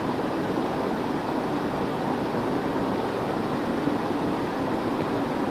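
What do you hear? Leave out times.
Steady, even hiss of background room noise, with no speech and no distinct events.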